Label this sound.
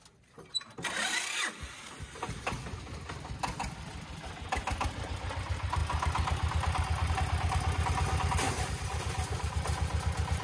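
diesel engine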